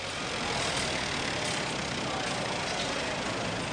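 A forklift engine running steadily amid a wide, even wash of machinery noise, cutting in abruptly.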